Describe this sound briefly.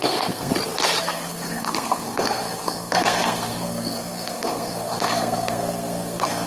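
Baseballs smacking into leather gloves during a game of catch.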